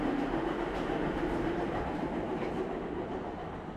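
Loud steady mechanical roar with a low hum running through it, easing slightly toward the end.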